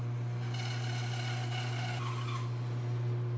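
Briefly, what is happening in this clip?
Bandsaw motor running with a steady hum while the blade rasps through a block of tupelo wood.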